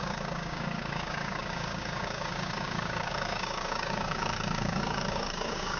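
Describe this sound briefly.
Helicopter coming in to land.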